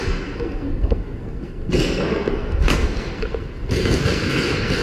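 Footsteps and gear rustling of an airsoft player moving on a concrete floor, with a few sharp knocks, the loudest about three seconds in.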